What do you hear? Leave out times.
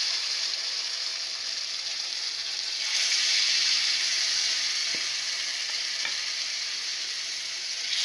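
Lentil and chickpea-flour fritter batter sizzling in hot oil in a cavity pan.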